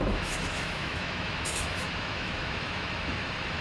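Steady background hiss, with a short burst of noise right at the start and a faint brief rustle about two seconds in.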